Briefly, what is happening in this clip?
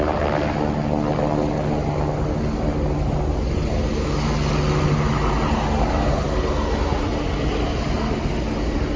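Air ambulance helicopter lifting off and climbing away overhead.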